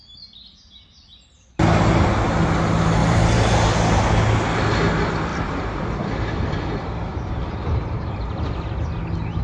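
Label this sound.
wind noise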